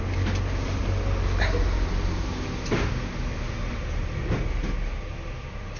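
A few light clicks and knocks, about three in all, as hands handle metal parts and a sensor under an embroidery machine's table, over a steady low hum.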